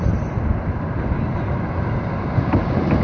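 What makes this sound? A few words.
streetcar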